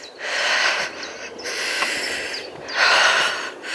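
A person breathing close to the microphone: three long, hissy breaths about a second each.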